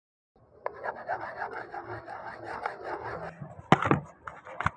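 Wooden stir stick scraping round a plastic cup as epoxy resin is mixed, a quick rhythmic scraping for about three seconds, followed by two sharp knocks as the cup and mold are handled.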